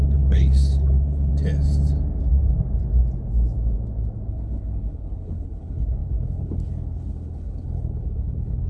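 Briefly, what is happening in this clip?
2017 Corvette Grand Sport's 6.2-litre V8 heard from the open-top cabin while driving.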